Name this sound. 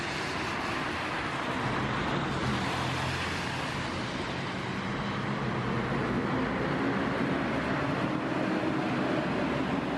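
siren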